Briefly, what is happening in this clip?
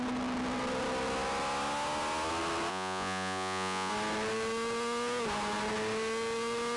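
600cc race bike engine under full throttle, heard onboard with wind rush: the revs climb from low out of a corner.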